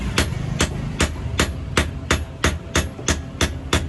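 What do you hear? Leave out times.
Hand hammer beating an axe head held in tongs on a steel anvil block.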